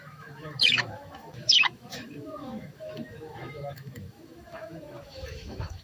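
Two short, sharp budgerigar chirps about a second apart, each falling in pitch, over a faint background murmur.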